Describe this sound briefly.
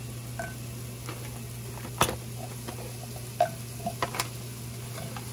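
Sliced beef sizzling as it fries in a pan, with a few sharp clicks and taps scattered through.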